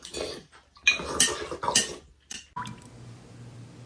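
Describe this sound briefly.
Metal spoons scraping and clinking against soup bowls in quick, irregular strokes as people eat hurriedly.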